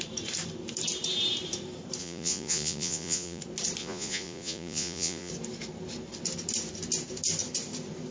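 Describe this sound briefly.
A hand squishing and kneading paneer pieces in a thick yogurt and mustard-poppy paste in a plastic bowl, making soft wet squelches and small clicks, with light clinks from bangles on the wrist.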